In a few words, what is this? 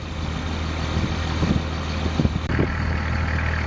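engine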